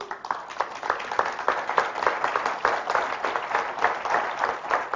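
Audience applauding: a dense round of clapping that starts suddenly and dies away near the end.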